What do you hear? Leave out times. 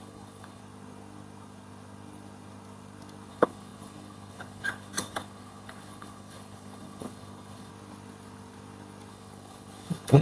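Occasional sharp clicks and knocks of a hand screwdriver and wooden parts as screws are driven by hand into a pine slat rack, over a steady low hum with several held tones.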